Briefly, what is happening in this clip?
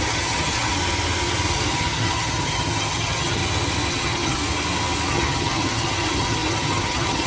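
Band sawmill running steadily, its motor and blade making a continuous noise with a thin high whine.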